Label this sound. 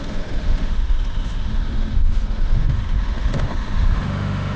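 engine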